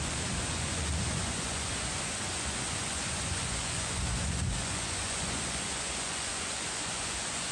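Heavy rain pouring steadily onto trees and grass, an even, dense hiss. A few brief low bumps come through, the strongest about four seconds in.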